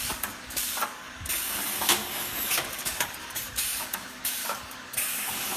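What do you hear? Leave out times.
Automatic brick force wire mesh welding machine running: its pneumatic welding heads clack again and again, irregularly, over a steady machine hum.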